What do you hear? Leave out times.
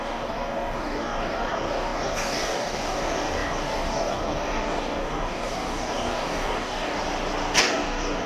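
Kintetsu electric commuter train at the platform.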